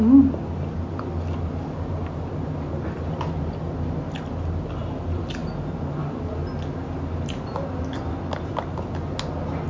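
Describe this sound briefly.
Close-up chewing and biting of crunchy deep-fried one-day-old chick, with scattered small crunches and clicks over a steady low hum.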